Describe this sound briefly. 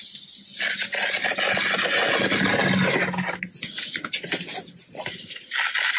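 Redline EZ50 electrostatic powder coat gun spraying: a faint, steady hiss of air and powder, broken briefly a few times as the trigger is eased.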